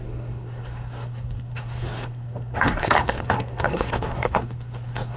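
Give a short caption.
Hands rummaging through and handling craft materials on a tabletop: a few faint rustles.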